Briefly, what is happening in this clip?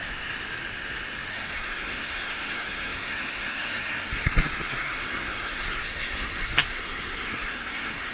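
A shallow, rocky stream rushing steadily over small rapids.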